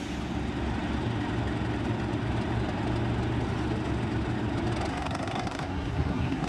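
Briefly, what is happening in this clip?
A pair of Class 37 diesel-electric locomotives pulling away under power, their English Electric V12 diesels running loud and hard.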